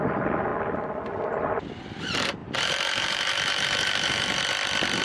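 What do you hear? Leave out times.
Cordless drill-driver whirring as it drives screws to fasten the mill's guide-rail bracket to the log end.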